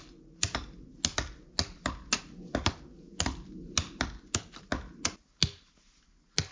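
Hand axe chopping into a small tree trunk: quick, sharp strokes two or three a second, thinning to a few single strokes over the last couple of seconds.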